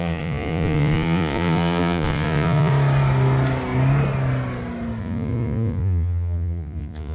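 A vehicle's engine revving under load, its pitch wavering up and down, then settling lower about five and a half seconds in.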